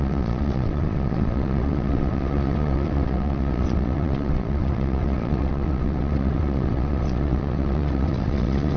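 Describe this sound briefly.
Airliner noise during take-off: a steady, even rumble of engines and rushing air with a faint constant whine.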